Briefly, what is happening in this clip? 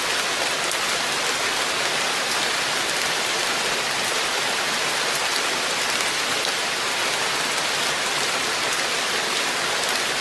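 Steady rain falling on a garden koi pond: an even hiss with a few sharp ticks of single drops scattered through.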